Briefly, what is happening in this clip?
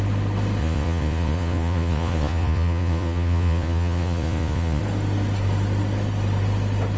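A motor engine idling steadily, a low, unchanging drone with no revving.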